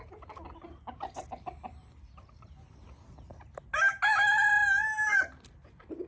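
Chickens clucking softly, then a rooster crowing loudly about halfway through with one long held crow of about a second and a half.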